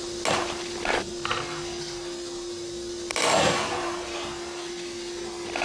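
Stunt scooter doing a slow boardslide on a round steel rail. A sharp metal clack comes about half a second in as the deck lands on the rail, and a louder, longer clatter a little past halfway as the scooter comes off onto the concrete.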